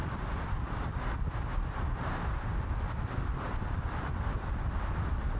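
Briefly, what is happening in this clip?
Steady road noise of a car being driven: a constant low rumble with a rushing noise above it.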